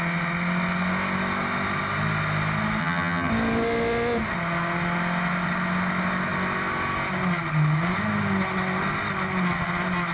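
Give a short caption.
Onboard sound of an open-wheel single-seater racing car at full race speed: the engine revs hard.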